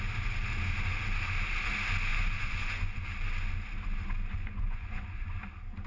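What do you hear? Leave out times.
Acura Integra Type R's 1.8-litre VTEC four-cylinder engine pulling hard as the car launches and drives a dirt rallycross course, with wind noise on the microphone.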